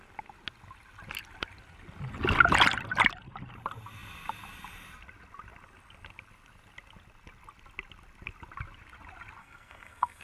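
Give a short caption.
Scuba diver breathing through a regulator underwater.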